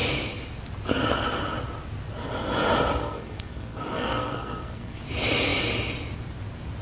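A person breathing close to the microphone: soft hissing breaths about every second and a half, two of them louder. Under them is the faint steady whir of the box fan running.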